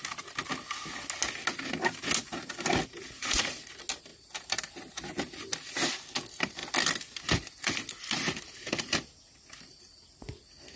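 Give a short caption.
Split green bamboo strips being woven around upright bamboo stakes: rustling and scraping with many sharp clicks and taps as the strips are bent and pushed into place.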